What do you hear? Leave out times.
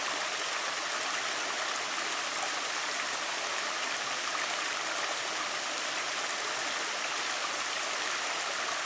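Rocky rainforest stream spilling over boulders in small cascades: a steady rush of water.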